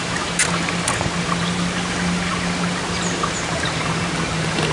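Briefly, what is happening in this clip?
Shallow stream trickling faintly over rocks, with a low steady hum underneath.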